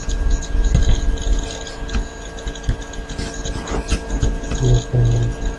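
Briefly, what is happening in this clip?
Scattered computer mouse clicks and a few key taps, over a steady low electrical hum.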